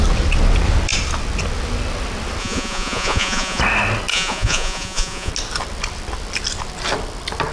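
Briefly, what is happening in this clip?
Close-up mouth sounds of a person sipping broth from a bowl and eating.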